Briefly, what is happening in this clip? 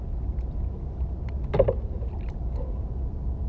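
Steady low rumble of open water and air on the microphone of a kayak-mounted camera, broken by a few short, sharp sounds.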